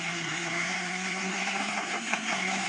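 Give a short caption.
Electric mixer grinder (mixie) with a stainless-steel jar grinding a thick mix of roasted chickpea powder, sugar, cocoa and oil. It runs in three stretches with two brief stops between, and its motor pitch rises and falls several times within the runs as the thick mix loads it.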